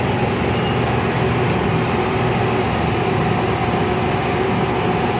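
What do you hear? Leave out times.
Steady mechanical hum of a running motor, even in level, with a faint steady whine above it.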